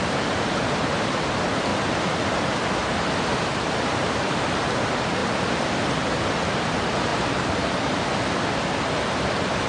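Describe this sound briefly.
Fast-flowing river water rushing steadily past the bank, an even noise that does not change.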